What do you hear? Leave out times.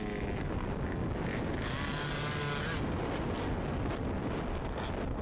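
Large-scale FG RC buggy's two-stroke petrol engine revving up and down over and over as the throttle is worked.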